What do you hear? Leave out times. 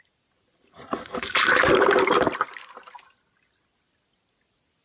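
A beaver swimming off close by underwater, its strokes churning the water into bubbles.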